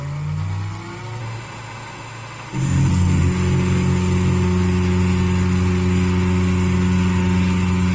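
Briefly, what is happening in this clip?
Desktop CNC router spindle spinning up with a rising whine.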